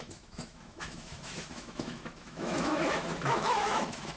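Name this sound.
zipper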